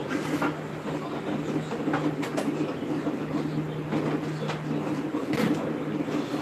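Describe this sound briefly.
Kitchen clatter: a few clicks and knocks of things being handled and set down on the counter.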